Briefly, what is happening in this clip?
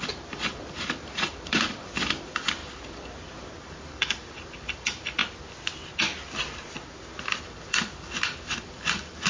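A small hand screwdriver working screws out of a plastic radio casing and circuit board: irregular sharp clicks and ticks of metal on screw heads and plastic.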